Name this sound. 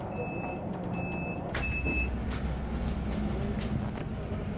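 bus door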